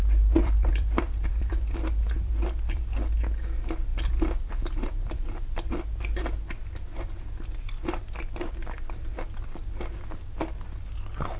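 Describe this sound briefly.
Close-up crunching and chewing of a dry white chalky chunk: a rapid run of sharp crunches as pieces are bitten off and ground between the teeth.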